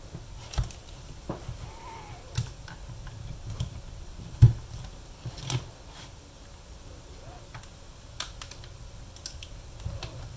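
Scattered, irregular faint clicks and taps of a knife blade working around the seam of a UE Roll speaker's plastic case, prying at its snap tabs; the loudest knock comes about four and a half seconds in.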